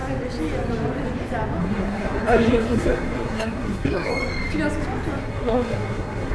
Centre, Ottignies-Louvain-la-Neuve, Belgique - Languages institute
In front of the languages institute (institut des langues vivante), end of a course. Students are discussing.
Ottignies-Louvain-la-Neuve, Belgium, 11 March